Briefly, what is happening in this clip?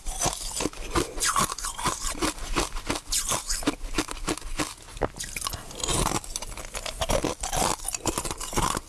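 Ice cubes frozen with basil seeds being bitten and chewed close to a clip-on microphone: a dense, unbroken run of sharp, crackling crunches.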